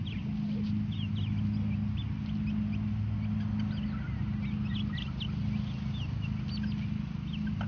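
Chickens giving many short, high-pitched chirps and soft clucks, scattered throughout, over a steady low hum.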